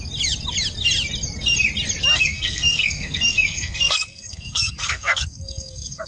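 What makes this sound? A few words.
francolin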